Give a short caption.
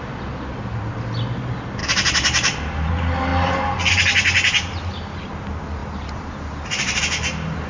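Eurasian magpie chattering.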